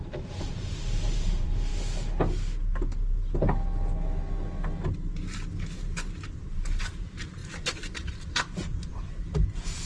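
Jammed rear door window of a BMW X5 E53 being worked: repeated clicks and knocks with stretches of scraping and rubbing from the glass and regulator, over a steady low hum. The glass has come off its window regulator.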